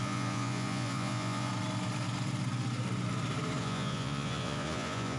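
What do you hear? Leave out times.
A 1 kVA Pelican portable generator's small engine running steadily, an even engine hum with no change in speed.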